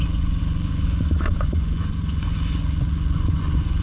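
A boat's engine running steadily with a low drone, with a few clattering knocks on deck, the loudest about one and a half seconds in.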